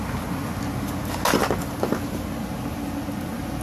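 Cardboard box handled as a small pump is lifted out of it: one sharp rustle about one and a half seconds in, then a few lighter clicks, over a low steady hum.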